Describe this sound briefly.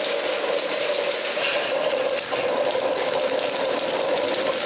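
Dozens of marbles rolling and clattering together through ribbed pop tubes and along wooden and plastic marble-run tracks.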